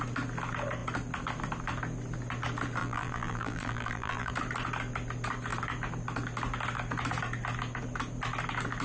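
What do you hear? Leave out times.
Continuous typing on an Epomaker AK61 60% mechanical keyboard fitted with optical brown switches: a dense, steady stream of key clacks with a few brief pauses.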